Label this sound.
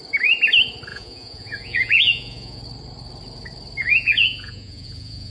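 bulbul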